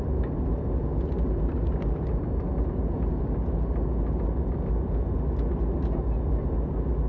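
Jet airliner cabin noise: a steady, deep rumble of engines and airflow heard from a passenger seat, with a few faint clicks.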